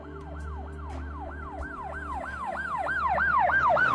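A siren in a fast yelp, its pitch sweeping up and down about three times a second and growing louder toward the end.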